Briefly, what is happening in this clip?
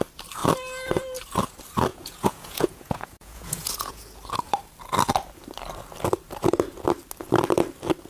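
Close-miked biting and chewing of hard crushed ice: a steady run of rapid, crackling crunches.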